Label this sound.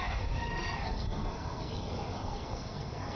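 bird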